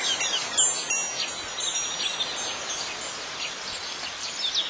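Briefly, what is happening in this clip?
Garden ambience of birds chirping and singing.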